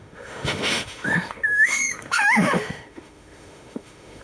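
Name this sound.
puppy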